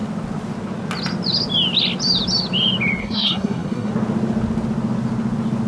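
A songbird singing one quick phrase of about a dozen short, high chirping notes, starting about half a second in and lasting some two seconds, just after a sharp click. A steady low hum runs underneath.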